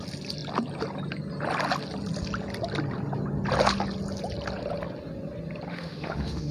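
A wooden paddle stroking through calm water beside a small wooden boat, with two louder splashing strokes about two seconds apart, small knocks and drips between them, and a low steady hum underneath.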